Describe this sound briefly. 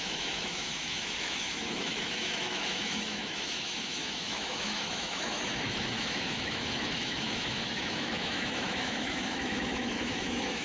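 High-pressure water jet from a pressure-washer hose spraying onto the steel bucket and arm of a JCB backhoe loader and the wet concrete. It makes a steady hiss that swells and dips as the jet moves over the machine.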